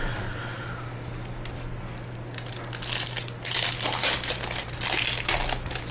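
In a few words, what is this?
card pack wrapper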